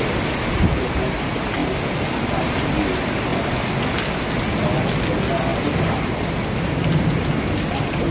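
Heavy rain pouring steadily in a thunderstorm, with one sharp tap about half a second in.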